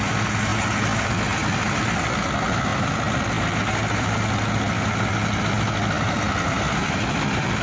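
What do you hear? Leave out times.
Powertrac Euro 50 tractor's diesel engine running steadily under load, driving a PTO-powered Jagatjit straw reaper whose cutting and threshing machinery runs with it. The engine keeps a steady low drone throughout.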